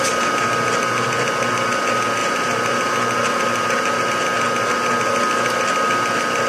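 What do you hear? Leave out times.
Milling machine running steadily with a wobbler edge finder in the spindle: an even motor and drive hum with a constant high-pitched whine over it.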